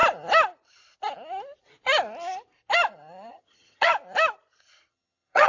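A dog barking: about ten short, high-pitched barks, several of them in quick pairs.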